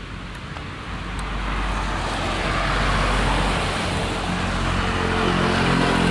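A car driving past on a rain-wet street: the hiss of its tyres on the wet road swells from about a second in, with a low engine hum under it near the end.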